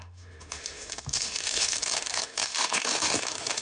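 Foil wrapper of a trading-card pack crinkling as it is torn open: a dense run of crackles starting about a second in.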